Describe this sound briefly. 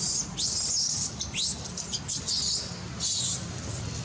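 A run of short, high-pitched squeaking calls from an animal, a dozen or so in quick succession, some sweeping quickly upward.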